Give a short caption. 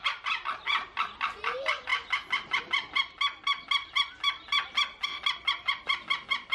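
Eagles calling.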